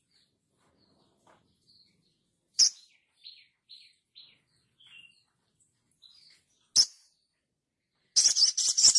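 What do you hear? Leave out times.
Male olive-backed sunbird (sogok ontong) singing.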